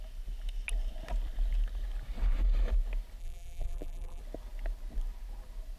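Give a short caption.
Water noise heard through an underwater camera while a spearfisher swims with a speargun: a steady deep rumble with spells of gurgling, sloshing water movement, and several sharp clicks and knocks.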